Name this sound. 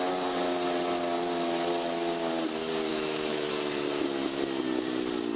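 motorcycle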